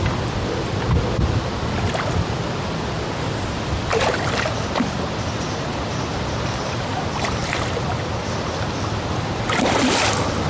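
Hooked wild carp of about 5 kg thrashing at the surface: a few short splashes, the longest and loudest near the end.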